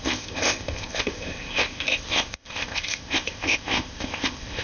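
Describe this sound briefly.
Close-miked chewing and crunching of a mouthful of crisp leafy greens in onion cream sauce, crackling quick and irregular.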